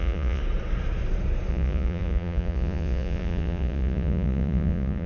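Steady road noise inside a moving vehicle's cabin: a low rumble of tyres and engine, with a low hum coming in about four seconds in.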